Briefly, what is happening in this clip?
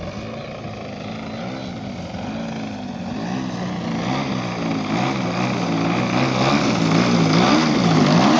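A Hangar 9 Extra 300 model aerobatic plane's DA 120cc twin-cylinder two-stroke petrol engine and propeller, growing louder as the plane comes in low. Its pitch rises and falls again and again with throttle bursts.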